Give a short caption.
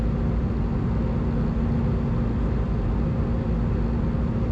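Steady cabin noise inside an Airbus A319 in flight: a constant rumble of engines and airflow with a steady hum.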